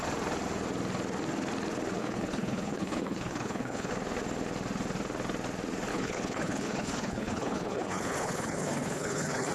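MV-22B Osprey tiltrotor in helicopter mode, its two proprotors and turboshaft engines running loud and steady with a rapid rotor beat as it hovers just off the runway. The sound changes abruptly about seven and a half seconds in as the shot cuts to an Osprey in flight.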